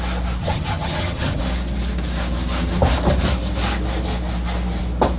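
Eraser wiping a whiteboard in quick back-and-forth strokes, a rhythmic rubbing over a steady low hum.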